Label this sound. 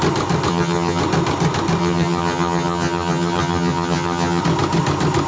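embroidery machine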